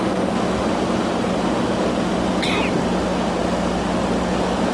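A JCB 3DX backhoe loader's diesel engine running steadily. A brief sharp sound comes about two seconds in.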